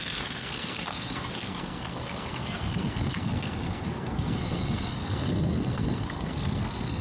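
Small electric motor of a remote-control stunt car whining as the car drives over concrete, over a steady low rumble, with a few short clicks.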